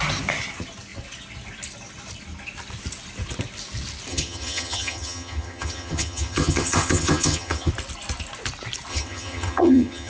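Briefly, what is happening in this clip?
Hands squeezing, pressing and poking glitter slime.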